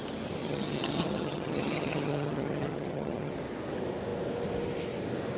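Steady wind noise buffeting the microphone by the water. A faint splash partway through is a thrown magnet landing in the pond.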